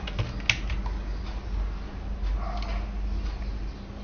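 A few computer keyboard keystrokes in the first second, then a single fainter click near three seconds in, over a steady low electrical hum.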